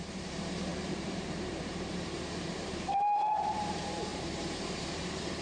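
GWR steam tank locomotive at a standstill, a steady rumble and hiss, with one short blast on its whistle about three seconds in. The whistle is a single note, falling slightly, and is the loudest sound.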